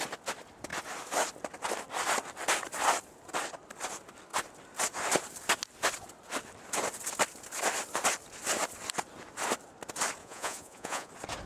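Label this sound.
footsteps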